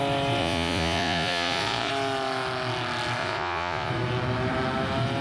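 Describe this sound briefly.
Car engine held at high revs through a smoky burnout and donuts, its pitch wavering up and down as the driver works the throttle, with tyres squealing and spinning.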